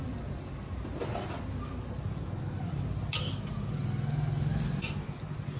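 Street ambience with a steady low traffic rumble that swells midway, and sharp metal clinks of utensils at a dosa griddle, one right at the start and a louder one about halfway through.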